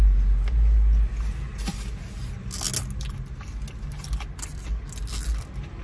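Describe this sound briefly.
Close-up chewing and biting of a burrito, heavy with low muffled thuds that come and go in irregular bursts.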